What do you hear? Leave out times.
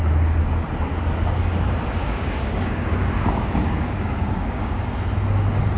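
Steady low rumble of road traffic and idling vehicles along an airport terminal's departure curb, with faint voices in the background.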